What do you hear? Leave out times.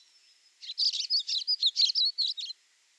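Small songbirds singing.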